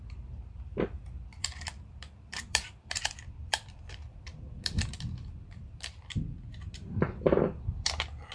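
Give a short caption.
Irregular small clicks and clinks of metal lock parts being handled: the plates and pieces of a disassembled door lock picked up and set down on a workbench.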